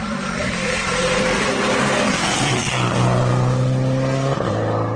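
Rally car approaching on full throttle and passing close, its engine getting louder to a peak about two and a half seconds in. It then holds a steady, even engine note as it drives away, with one short crack about four and a half seconds in.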